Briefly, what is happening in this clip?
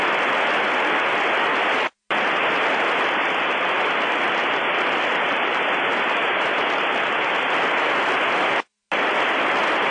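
Icom IC-746PRO receiver hissing with FM static on the ISS downlink frequency, with no voice on the channel.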